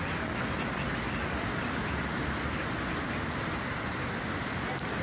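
Steady outdoor background rush, with no bird calls standing out, and one brief sharp click about five seconds in.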